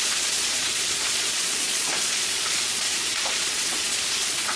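Chopped onion and garlic sizzling in hot oil in a frying pan as they sauté, stirred with a spatula, with a few sharp ticks as the spatula knocks against the pan.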